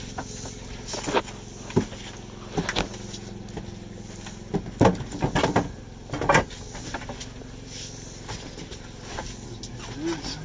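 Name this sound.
bed support bar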